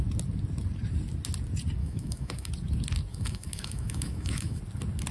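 Campfire crackling faintly: scattered small irregular pops and clicks over a low rumble.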